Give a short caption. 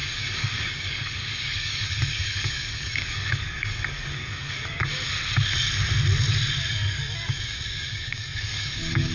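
Wind buffeting a moving camera's microphone, a fluctuating low rumble, with skis sliding and scraping over packed snow and a few faint clicks.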